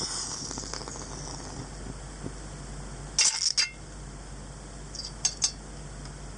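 Caesium metal reacting violently with water in a stainless steel dish: a sharp pop right at the start, then about a second of sizzling hiss, and a second harsh burst of popping about three seconds in. Near the end two light metallic clicks as the tongs tap the steel dish.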